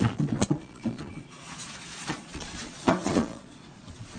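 Cardboard box and polystyrene foam packing scraping and bumping as a boxed welding inverter is pulled out, with irregular knocks and rustling; the loudest come about half a second in and again about three seconds in.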